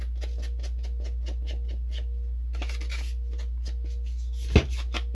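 Rapid, even dabbing strokes of an ink applicator on card, about five a second, as ink is worked over the paper, with a short pause near the middle. A single knock about four and a half seconds in, the loudest sound, as something is set down on the table.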